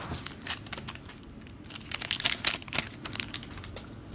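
A trading-card booster pack wrapper being torn open and crinkled as the cards are pulled out, with a cluster of sharp crackles and rustles about two seconds in.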